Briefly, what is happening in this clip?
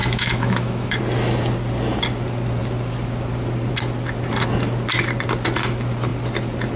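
Irregular light clicks and scrapes of an Allen wrench working a screw into a 3D-printed plastic primer catcher on a metal reloading press.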